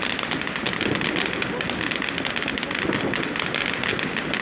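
Fireworks crackling: a dense, rapid patter of small pops running together at an even level, with no single big bang.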